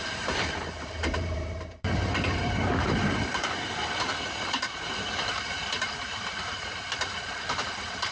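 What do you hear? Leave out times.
Rail motorcar (speeder) running along the track: a steady small-engine drone.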